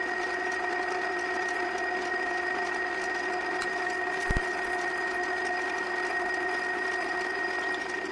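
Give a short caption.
Metal lathe running at a steady speed with a constant whine, its spindle turning steel bar stock during machining.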